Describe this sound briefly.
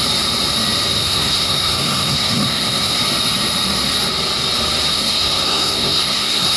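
Sawmill bench circular saw running and ripping wet rain tree wood: a steady high whine over hissing cutting noise.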